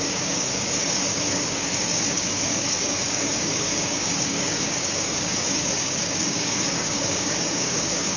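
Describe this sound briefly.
Aquarium filter running: a steady rush of moving water with a faint low hum beneath it.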